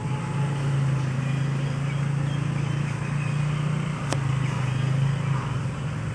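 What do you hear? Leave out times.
An engine running steadily with a low hum, with faint bird chirps above it.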